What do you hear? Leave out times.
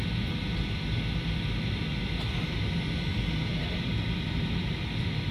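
Airliner cabin noise during descent to landing: a steady low rumble of the engines and rushing air.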